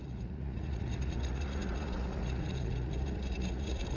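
Motor scooter engine running steadily while riding, with wind and road noise over it, getting a little louder about half a second in.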